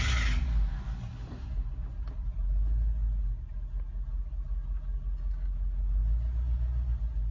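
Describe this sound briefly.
A few light clicks.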